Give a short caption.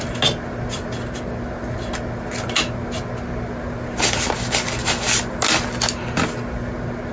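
Paper banknotes rustling and flicking as they are handled.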